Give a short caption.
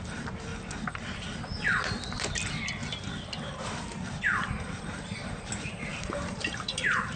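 Mustard oil poured from a plastic bottle in a thin stream, splashing softly into an iron kadai.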